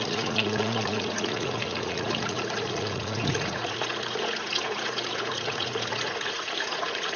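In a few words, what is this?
fountain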